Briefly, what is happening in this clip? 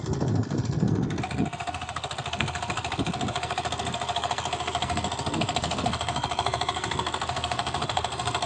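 Kirloskar Mini T8 power tiller's small single-cylinder engine running with a rapid, pounding beat as its rotary tines work the soil.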